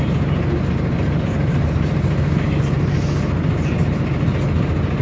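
Steady low rumble of a GAZelle minibus's engine and road noise, heard from inside the passenger cabin while it drives.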